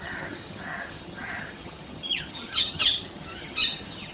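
Birds chirping: a handful of short, high chirps, several falling steeply in pitch, from about halfway through, after a few faint soft sounds.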